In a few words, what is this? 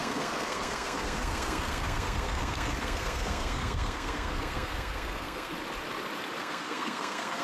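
river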